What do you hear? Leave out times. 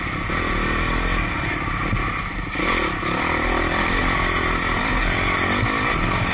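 Dirt bike engine running and revving up and down as the bike rides a rough singletrack trail, with occasional sharp knocks and clatter from the bike going over bumps.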